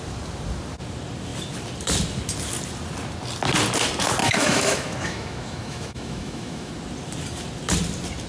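BMX bike parts and tyres knocking and clattering on hard ground during a street trick attempt: a thud about two seconds in, a louder scraping clatter from about three and a half to four and a half seconds in, and another thud near the end.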